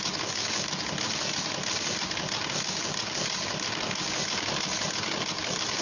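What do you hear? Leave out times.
Side cut anchor chain machine running, making a rapid, steady mechanical clatter of fine ticks as it bends and cuts wire into chain links.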